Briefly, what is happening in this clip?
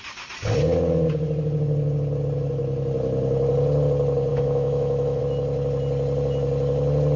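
Infiniti G37 sedan's V6 cold-started through a loud exhaust.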